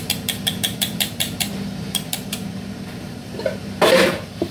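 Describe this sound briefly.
Kitchen mixing sounds.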